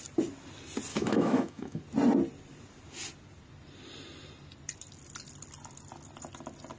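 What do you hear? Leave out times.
Several knocks and clunks as the stainless-steel jug of a small juice maker is handled.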